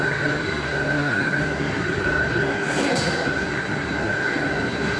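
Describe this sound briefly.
Automated barrel-handling machine running with a steady mechanical hum as it turns an oak wine barrel held in its steel clamp.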